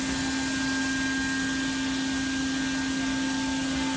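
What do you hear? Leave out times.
Spindle of a PADE six-axis CNC router running with a steady whine over a constant rush of noise while its cutter mills a solid-wood chair part.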